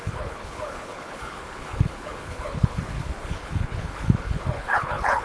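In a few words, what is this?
dog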